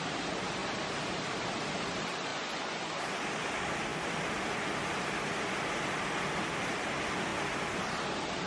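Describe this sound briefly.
Steady rushing of running water, like a small waterfall or stream.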